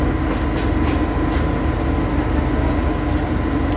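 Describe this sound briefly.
Stew cooking on a charcoal stove: scattered small pops and crackles over a steady low rumble and hiss.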